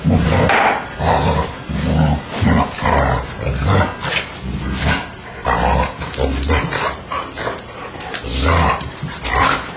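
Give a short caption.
A Shiba Inu and an Akita play-fighting: a rapid, irregular run of short dog vocalisations that goes on without a break.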